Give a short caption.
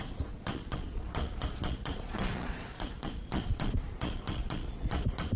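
Chalk tapping on a blackboard while writing.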